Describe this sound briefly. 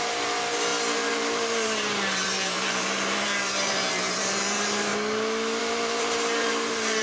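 Homemade sander built from a blender motor, running with wood pressed against its sandpaper: a steady motor whine over the hiss of sanding.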